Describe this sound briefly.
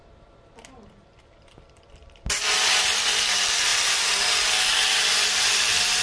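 A few light clicks as a red wheel is fitted onto an angle grinder.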